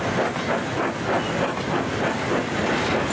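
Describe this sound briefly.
Austerity 0-6-0 saddle-tank steam locomotive No. 71515 working hard under a heavy freight load.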